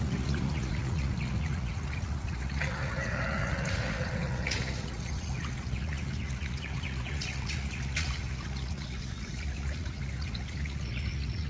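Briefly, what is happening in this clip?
Water in a small creek trickling steadily.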